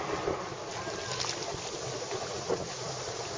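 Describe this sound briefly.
Wind buffeting the microphone over water sloshing and splashing at the side of a boat, a steady rushing with a few sharp clicks.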